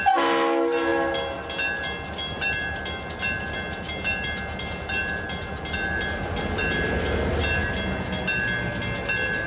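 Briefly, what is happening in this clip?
Freight train passing close by, its diesel locomotives running loud. Two short horn blasts from a Leslie RS-3L three-chime air horn.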